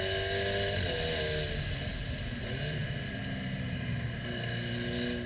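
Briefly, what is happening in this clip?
KTM X-Bow Comp R's turbocharged four-cylinder engine, heard from the open cockpit on track, with its DSG dual-clutch gearbox shifting.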